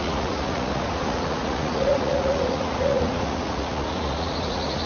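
Garden ambience with a pigeon cooing a short phrase of low notes about two seconds in. A faint, rapid high trill comes near the end.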